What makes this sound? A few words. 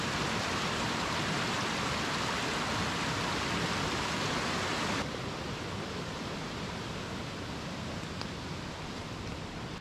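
rain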